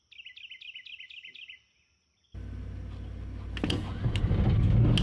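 A bird sings a quick run of about eight falling chirps. After a short gap, a switch clicks a few times and the van's onboard generator starts, its low engine hum swelling loud near the end.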